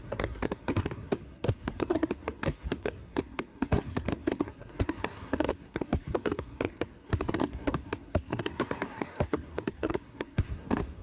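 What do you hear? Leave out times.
Portuguese festival fireworks finale.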